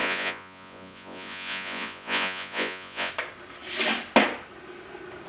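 Fine sea salt shaken from a canister onto a raw beef roast in an enamelled cast-iron pot, a dense grainy hiss that stops about half a second in. Then come soft, scattered swishes of salt sprinkled by hand, with one sharp tap about four and a half seconds in.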